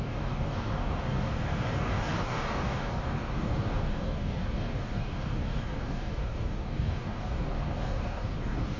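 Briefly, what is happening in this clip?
Steady road noise of a car driving along a snow-covered street, heard from inside the car: tyres on packed snow and slush over a low engine rumble.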